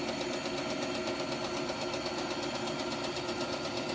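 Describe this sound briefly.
Rikon 10-305 benchtop bandsaw running steadily while resawing thin slices off a wood block, a steady motor hum under the hiss of the blade cutting.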